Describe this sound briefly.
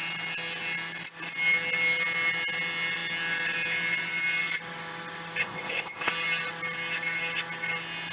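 Wood lathe running with its motor humming while a hand-held turning tool cuts cured epoxy resin on a spinning bowl blank, throwing off stringy shavings. The cutting noise is steady and drops out briefly a few times.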